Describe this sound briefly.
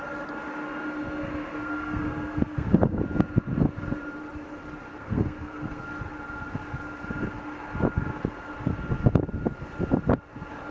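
Airbus A300-600 freighter's Pratt & Whitney PW4158 turbofans at taxi power: a steady engine whine with two held tones over a low rumble.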